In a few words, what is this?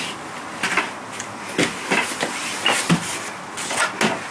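painting panel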